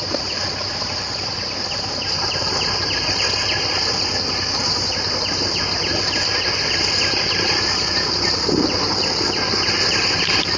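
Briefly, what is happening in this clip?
Steady high-pitched insect drone in the background.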